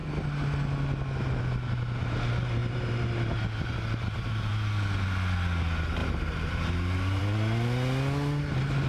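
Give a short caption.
Motorcycle engine on the move through mountain bends, its pitch climbing under throttle and dropping back again and again as the rider accelerates out of curves and shifts or eases off into them, over a steady rush of wind and road noise.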